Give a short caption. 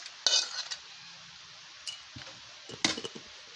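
Spoon clinking against a glass jar and a bowl as chili oil is spooned onto noodles.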